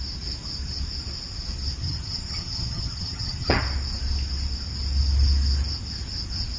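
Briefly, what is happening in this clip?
Night insects, crickets, trilling continuously in a steady high-pitched pulsing chorus.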